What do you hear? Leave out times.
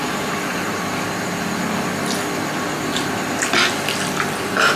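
A person eating instant noodles from a frying pan: chewing and slurping, with scattered sharp clicks of metal tongs and a ladle against the pan.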